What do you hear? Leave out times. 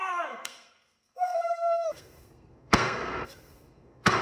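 A man's excited wordless shouts and laughter.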